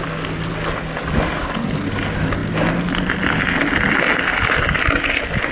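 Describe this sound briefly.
Tyres rolling over a loose gravel road, with wind on the microphone.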